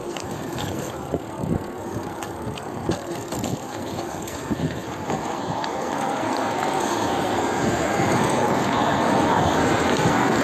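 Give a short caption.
Bicycle being ridden along a road.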